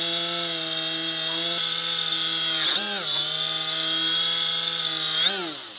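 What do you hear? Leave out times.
Die grinder running steadily at about 10,000 RPM, driving a cloth polishing pad charged with green compound over steel, with a steady whine.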